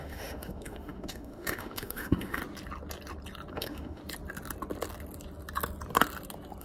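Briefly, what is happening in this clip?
A person chewing and biting Popeyes fried chicken close to the microphone, with irregular crisp clicks and crunches throughout.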